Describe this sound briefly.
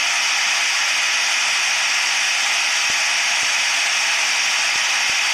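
Handheld electric drill switched on and running steadily at full speed, spinning a small paint-coated circuit board in its chuck to spin the photoresist paint into a thin, even film.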